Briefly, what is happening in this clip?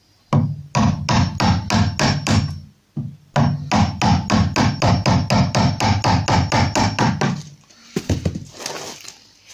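A wood chisel being driven into a softwood upright with quick light blows, chopping out a small notch. The blows come in four runs of rapid knocks separated by short pauses.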